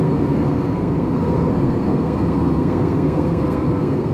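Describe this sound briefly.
Steady cabin noise of a jet airliner at cruise: a constant deep rumble of engines and rushing air, with a faint steady hum underneath.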